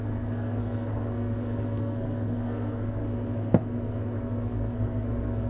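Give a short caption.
Steady low room hum.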